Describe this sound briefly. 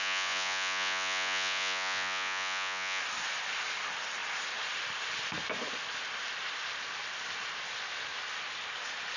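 Pork pieces sizzling in soy sauce in a large wok over a wood fire, the sizzle slowly dying down.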